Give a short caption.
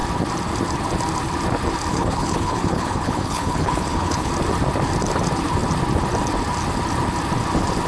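Wind and road noise of a road bike ridden at speed in a team time trial, with wind on the microphone, a faint steady high tone and a few sharp knocks.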